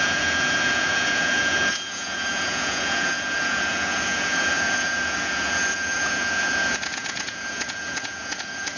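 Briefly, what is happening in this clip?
Automatic door-line grooving and nailing machine running.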